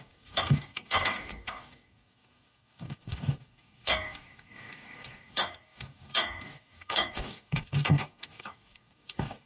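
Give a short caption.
Hand tools clinking and knocking on metal while the transmission filter is worked loose.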